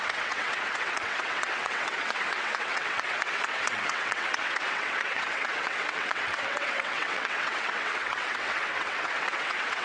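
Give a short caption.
Long, steady applause from a large audience.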